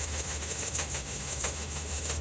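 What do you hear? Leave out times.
Electric whisk whipping egg whites for meringue in a stainless steel bowl.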